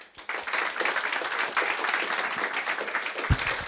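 Audience applauding, a dense patter of clapping that starts just after the start, with a single low thump about three and a half seconds in.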